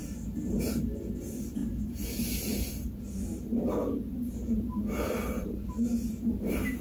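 A person breathing hard with the effort of ab exercises, short forceful breaths every second or so, over a faint steady hum.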